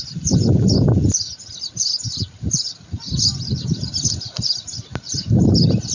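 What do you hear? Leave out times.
Small birds chirping over and over in quick, short notes, with several bursts of low rumble on the microphone.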